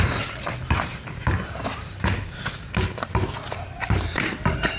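A basketball being dribbled on a concrete court: a string of sharp, irregular bounces, about two a second, with the scuff of footsteps between them.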